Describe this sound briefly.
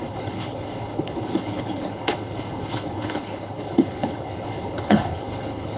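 Plastic trim-removal tool prying at the plastic door-handle surround of a Seat Leon door panel: scattered light clicks and taps.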